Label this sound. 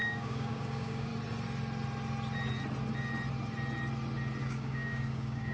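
excavator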